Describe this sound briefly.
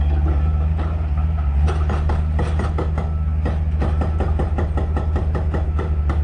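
Tracked excavator's diesel engine running steadily under load as it tears down a stone-clad masonry building, with irregular clatter and crashes of falling stones and rubble.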